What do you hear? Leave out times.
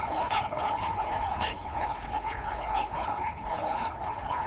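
A large flock of trumpeter swans calling on the water: a dense chorus of many overlapping calls, with no break.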